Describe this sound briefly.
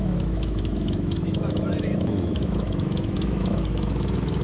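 Motorcycle engines running at low road speed: the Honda CBR650R's inline-four under the rider, with a Harley-Davidson 883's V-twin riding alongside.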